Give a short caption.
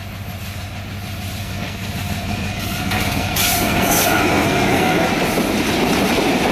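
Bangladesh Railway intercity express train hauled by a diesel locomotive approaching.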